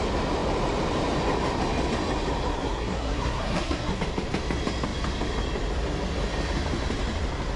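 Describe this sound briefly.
Mixed freight cars of a CSX manifest train rolling steadily past at track speed: a loud, even rumble with the clatter of steel wheels on the rails.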